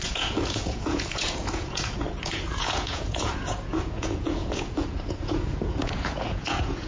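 Close-up chewing and crunching of a lettuce-wrapped bite of salt-and-chili grilled crocodile with crisp skin: a steady run of irregular crackles.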